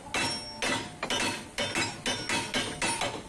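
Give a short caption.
Repeated hammer blows on steel at the rotor shaft of a sand-grinding hammer mill, with a steel rod held against the shaft hub as a drift to free it for a blade change.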